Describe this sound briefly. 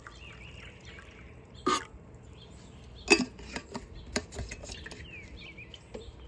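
Drink-mix powder is shaken from a foil packet into a steel canteen cup.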